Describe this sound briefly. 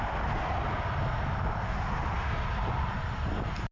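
Continuous wind rush on the microphone of a camera moving with a cyclist along a highway, with the tyre and engine noise of passing cars swelling and fading several times.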